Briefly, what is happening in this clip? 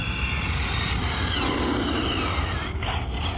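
Arrma Mojave 6S radio-controlled truck's brushless electric motor whining up and down in pitch as it accelerates and slows again and again on asphalt.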